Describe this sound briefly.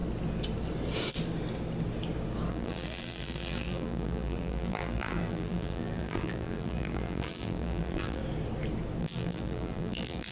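Snow crab leg shells cracking and clicking as they are broken apart by hand.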